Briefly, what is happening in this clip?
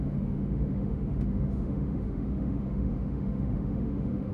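Airbus A320 cabin noise while taxiing after landing: the engines run at low thrust, heard through the fuselage as a steady rushing drone with a low hum.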